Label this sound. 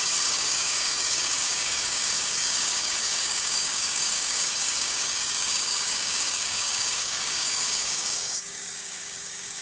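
belt grinder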